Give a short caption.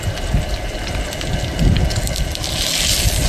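Bacon sizzling on a griddle over a Coleman propane camp stove, a steady hiss, with wind gusting irregularly on the microphone.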